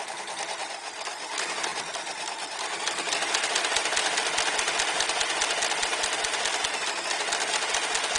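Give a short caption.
Frister & Rossmann 503 electric sewing machine running at speed, stitching through denim with a fast, even stitch rhythm.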